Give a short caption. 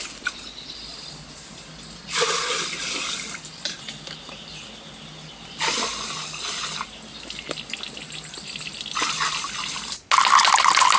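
Water pouring from a bamboo pipe and splashing steadily into a small stone-lined pool.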